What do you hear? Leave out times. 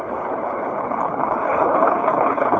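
Skateboard wheels rolling on a concrete sidewalk.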